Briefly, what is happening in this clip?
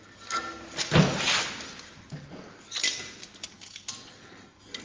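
Steel knife blade being scraped and rubbed along the edge of a steel bar to sharpen it: a few separate rasping strokes.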